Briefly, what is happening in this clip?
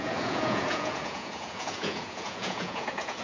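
EH500 electric locomotive hauling a long container freight train running through without stopping.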